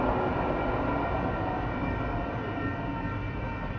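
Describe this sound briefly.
Railroad crossing warning bell ringing steadily as a two-car light-rail train rolls through the crossing.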